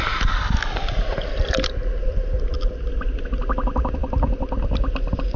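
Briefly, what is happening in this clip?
Rushing stream water heard from a camera at the waterline.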